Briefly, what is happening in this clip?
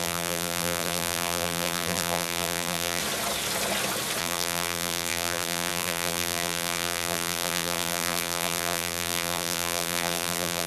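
Heavy rain falling: a steady rushing wash of water, dotted with many small drop ticks.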